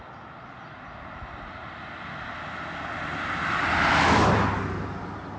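A vehicle passing at speed on a two-lane road: tyre and engine noise builds over about two seconds, is loudest a little past three and a half seconds in, then fades away.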